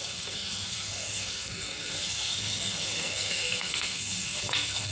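Grated white radish sizzling steadily in hot oil in a kadhai, with a few faint clicks in the second half.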